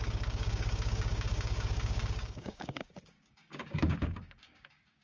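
Side-by-side utility vehicle's engine running with a steady, even throb, stopping a little before halfway through. A few short knocks follow.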